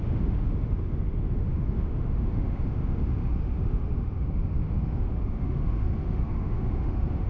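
Honda ST1100 touring motorcycle cruising at a steady speed: a constant low rumble of its V4 engine mixed with wind rush.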